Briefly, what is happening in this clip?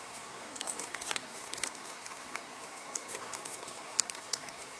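Two cats licking and chewing a treat from a pouch held in a hand: faint wet clicks and smacks at an uneven pace, with light crinkling of the packaging.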